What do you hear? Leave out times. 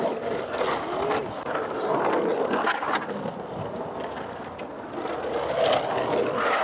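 Skateboard wheels rolling across the concrete bottom and walls of an empty swimming pool, with a few sharp knocks of the board.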